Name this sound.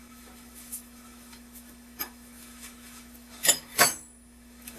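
wrench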